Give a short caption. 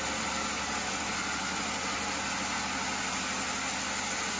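Large band sawmill running steadily, its blade sawing through a big burl log, a constant machine drone with no break.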